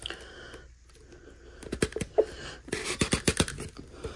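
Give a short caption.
Rigid cardboard Topps Midnight trading-card boxes being handled: the inner boxes rubbing and scraping as they are worked out of their snug outer sleeves without tearing them.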